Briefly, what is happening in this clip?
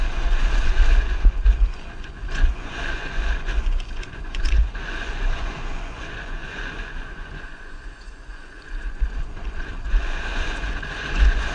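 Wind buffeting the microphone of a helmet-mounted camera during a fast mountain-bike descent, with the tyres crunching over a loose gravel trail and the bike rattling and knocking over bumps.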